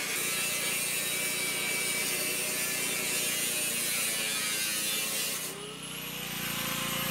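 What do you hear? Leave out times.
Electric angle grinder with a thin cut-off disc, cutting steadily through steel sheet along a circular line.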